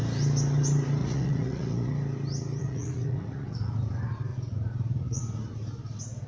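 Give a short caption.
Small birds chirping repeatedly in short high calls.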